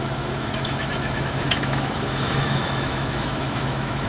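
A steady low background hum, with a few faint light clicks as rubber power steering hoses and a hose clamp are handled by hand.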